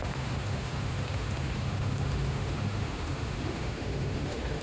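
Steady rain falling on a wet asphalt road, with rainwater running along the curb.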